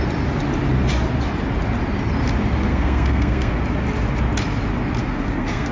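Steady low rumble of city background noise, with a few faint clicks.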